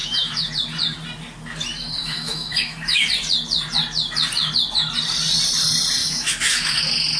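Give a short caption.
Domestic canaries singing: long runs of rapid trills and rolls with clear whistled notes, one phrase straight after another.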